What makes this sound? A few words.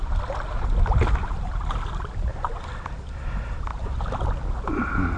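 fish splashing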